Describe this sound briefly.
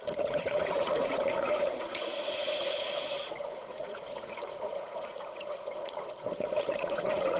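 Scuba diver breathing through a regulator, heard underwater.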